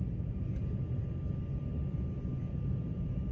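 Cabin noise inside an Embraer 190 jet taxiing: a steady low rumble from its engines at low power, with a thin, unchanging whine above it.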